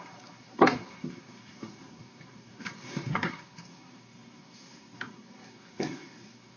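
Scattered thuds and scuffs of a person getting down onto a carpeted floor and crawling on hands and knees. The loudest thud comes about half a second in, with a longer scuffling stretch around two and a half to three and a half seconds in.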